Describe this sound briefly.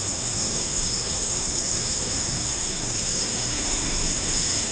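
Steady chorus of insects such as crickets, several high, fast-pulsing trills layered together.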